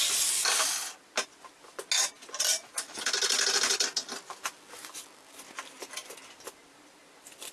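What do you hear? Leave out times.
Angle grinder with a thin cut-off disc cutting through a steel tube held in a vise.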